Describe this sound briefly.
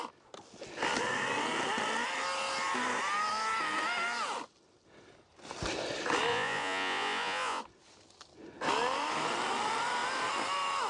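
Wild Badger Power 40-volt battery electric chainsaw cutting branches in about a dozen short bursts, the trigger squeezed and released between cuts. The motor's whine rises in pitch as it spins up, and it cuts off sharply at each release.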